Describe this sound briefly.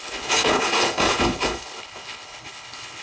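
Chopped onion and sliced garlic frying in oil in a pot, a faint steady sizzle.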